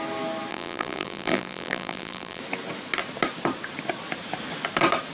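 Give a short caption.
Lock pick clicking and ticking on the pins inside a five-pin ISEO euro cylinder as it is picked: irregular sharp clicks, a few louder than the rest.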